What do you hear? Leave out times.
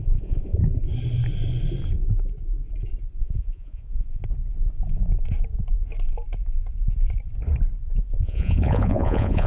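A scuba diver breathing through a regulator underwater: a low rumbling gurgle of exhaled bubbles, and a short hiss from the regulator at each breath, several breaths in all.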